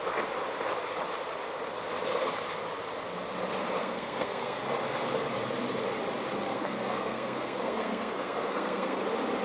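Center console boat running at speed on outboard power, its hull throwing spray and wake, over waves and wind on the microphone. A steady engine drone comes in about three seconds in.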